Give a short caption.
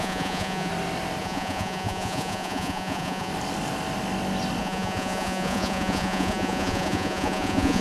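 Boeing 787 airliner's jet engines on final approach.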